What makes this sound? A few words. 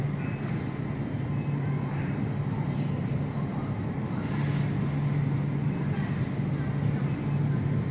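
refrigerator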